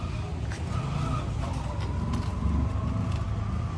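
A steady low rumble of a motor vehicle.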